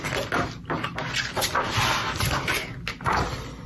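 A hardcover picture book being lifted and handled, its paper pages rustling in a series of short, irregular sounds, with a louder rustle a little past three seconds in.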